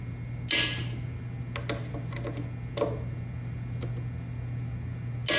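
Sharp metal clicks of a screwdriver working the scope mount screws on a Savage 93R17 rifle: two loud clicks about five seconds apart, with a few lighter ticks between, over a steady low hum.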